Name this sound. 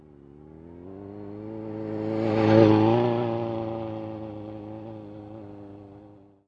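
motorcycle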